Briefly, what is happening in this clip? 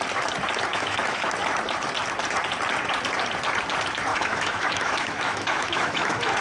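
Audience applauding steadily: a crowd of many hands clapping.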